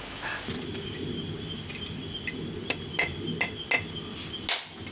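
A machete striking a husked coconut held in the hand: four sharp knocks in the second half, the last the loudest, as the nut is cracked open. Insects trill thinly in the background.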